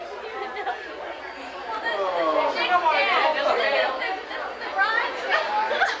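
Several people at a dinner table talking over one another in overlapping chatter, growing louder about two seconds in.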